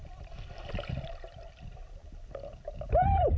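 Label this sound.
underwater water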